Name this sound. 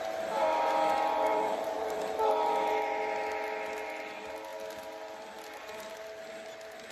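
model train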